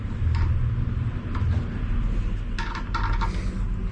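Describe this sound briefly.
Scattered light clicks and taps of a wrench on the metal hose fitting of a homemade hand air pump, held in a bench vise, over a low hum.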